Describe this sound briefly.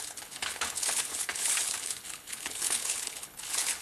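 Sheets of paper and plastic cling wrap crinkling and rustling in irregular bouts as a raw pork loin is wrapped and its foil pan covered.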